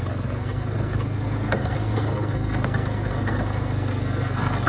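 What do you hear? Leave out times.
ATV engine running steadily under load as it pushes an angled Kolpin Switchblade snow plow, with the blade scraping through snow on the road surface.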